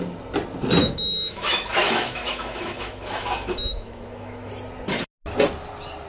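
Pigeon induction cooktop's touch panel giving short high beeps as its buttons are pressed, about a second in and again near four seconds. Between them come clicks and knocks from handling in the kitchen.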